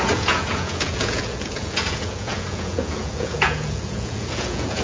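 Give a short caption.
Kitchen handling noises: scattered clicks and knocks as things are moved about.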